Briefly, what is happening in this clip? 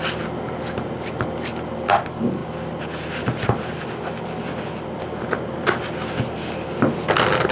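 A deck of playing cards being cut and handled on a cloth close-up mat during false-cut practice: a few sharp snaps of card packets.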